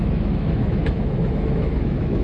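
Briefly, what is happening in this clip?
Small wooden fishing boat's engine running steadily under way: a continuous low rumble.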